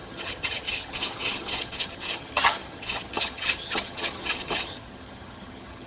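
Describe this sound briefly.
A run of light clicks and scrapes from small hard parts being handled.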